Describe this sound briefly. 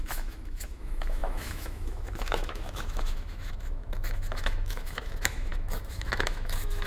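Scissors cutting paper, irregular crisp snips and crinkles as excess paper is trimmed off.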